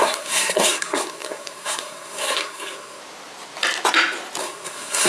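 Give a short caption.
Cardboard box being opened by hand: tape peeled off the front.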